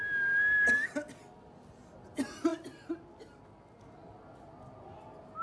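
Alexandrine parakeet whistling one long, level high note for about a second, then giving three short rough calls about halfway through, and a quick rising whistle right at the end.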